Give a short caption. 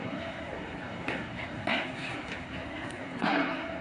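Cadets' boots stamping on paved ground in parade drill: five sharp thumps at uneven spacing.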